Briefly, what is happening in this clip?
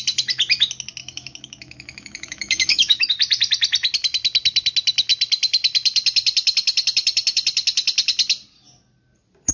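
Lovebird 'ngekek': long bouts of a rapid, high chattering trill.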